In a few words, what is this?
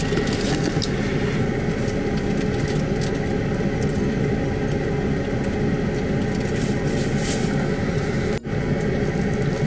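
vehicle interior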